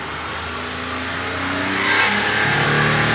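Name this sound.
car engine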